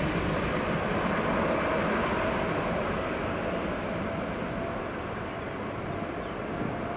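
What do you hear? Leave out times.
Jet airliner engines at high power on the runway, loud, with a high whine that falls slightly in pitch.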